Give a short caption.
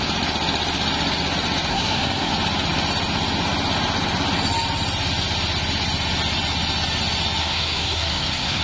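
Bandsaw mill ripping lengthwise through a sengon log, the mill's motor running steadily under load while the blade saws without a break.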